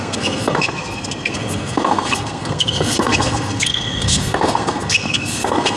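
Tennis rally on a hard court: a ball struck by rackets and bouncing, a sharp pop roughly every second, with shoes squeaking on the court between shots.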